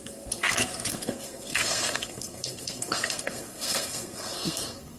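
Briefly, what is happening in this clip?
Screwdriver turning a small screw into the metal mounting bracket of a mobility scooter's control pad: faint scraping with a few sharp clicks.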